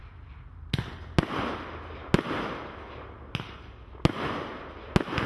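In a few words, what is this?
firework cake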